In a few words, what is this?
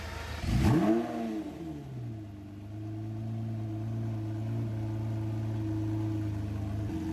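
car engine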